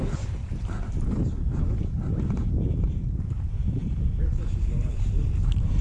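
Wind buffeting the microphone in a loud, uneven low rumble, with faint voices of people talking in the background.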